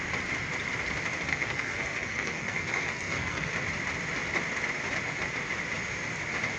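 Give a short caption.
Heavy rain falling steadily.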